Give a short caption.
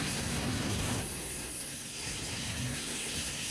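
Double-stack intermodal freight cars rolling past: steady wheel-on-rail noise with thin, high wheel squeals that come and go, and occasional clanks from the cars.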